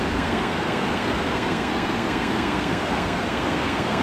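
Mountain river water rushing steadily through a narrow, steep rapid.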